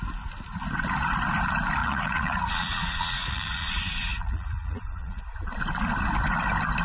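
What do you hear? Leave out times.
A scuba diver breathing through a regulator, heard from an underwater camera.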